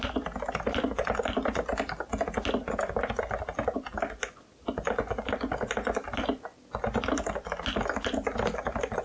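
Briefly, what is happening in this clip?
Continuous typing on a Realforce 87U Topre keyboard, a rapid stream of keystrokes from its rubber-dome capacitive switches. The switches are lubed with Krytox 205g0 and the keycaps dampened with X-rings to silence them. The typing halts briefly a few times past the midpoint.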